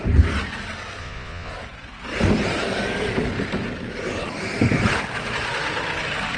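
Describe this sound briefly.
RC monster truck driving hard on a dirt track: its motor whining up and down in pitch and tyres scrabbling over dirt.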